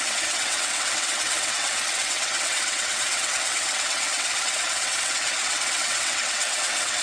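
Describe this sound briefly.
Tramontina 10.8 V cordless drill driver running under load, a 20 mm spade bit boring into a thick wooden beam with a steady motor and cutting noise.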